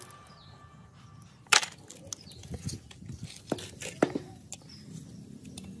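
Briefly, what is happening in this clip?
Steel forklift parts and hand tools clinking and knocking now and then as a rusty pivot assembly is handled and taken apart by hand. The strikes are sharp, single and irregular, about ten of them.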